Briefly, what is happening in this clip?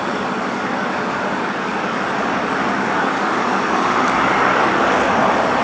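Steady road traffic on a busy city street.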